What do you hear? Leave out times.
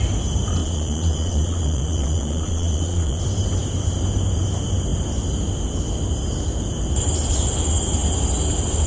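Steady high-pitched chorus of forest insects, several shrill tones layered together.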